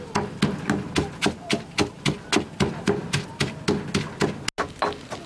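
Pestle pounding chilies and garlic in a stone mortar: steady, rhythmic thuds at about four strokes a second.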